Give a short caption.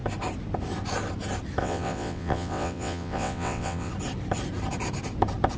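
Pencil sketching on paper.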